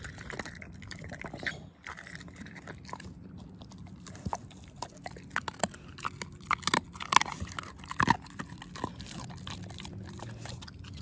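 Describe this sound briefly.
An American Staffordshire Bull Terrier eating from a plastic bowl, chewing and crunching raw chicken and dry kibble in irregular loud crunches and smacks.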